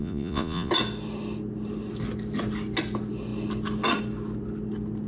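Chef's knife cutting through cooked octopus tentacles and knocking against a plastic cutting board: a few sharp knocks, the loudest about a second in and more around three and four seconds in, over a steady low hum.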